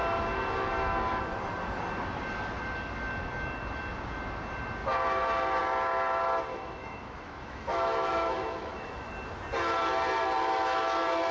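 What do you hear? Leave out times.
Multi-chime horn of an approaching commuter train sounding four blasts.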